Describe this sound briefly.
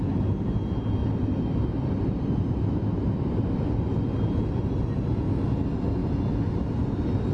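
Steady cabin noise of a Boeing 737 MAX 8 on final approach, heard from a window seat by the wing: a deep rush of airflow and the CFM LEAP-1B engines' drone, with a faint steady whine above it.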